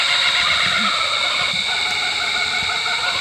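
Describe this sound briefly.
Chorus of many frogs calling together, a dense, steady pulsing trill, of frogs just come out for the season.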